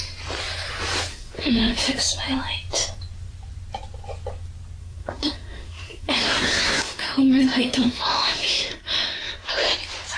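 A person whispering softly in short phrases, with a few brief clicks between them.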